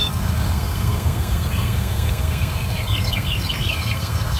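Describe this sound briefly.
Several songbirds chirping.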